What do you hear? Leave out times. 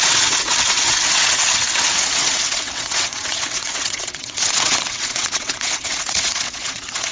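Crinkling of thin plastic disposable gloves and rustling of salted napa cabbage leaves as they are handled and bent, coming in several stretches that stop and start abruptly.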